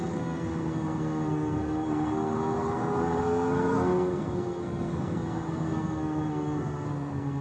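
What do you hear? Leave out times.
Yamaha R15 V3's single-cylinder engine pulling through the gears.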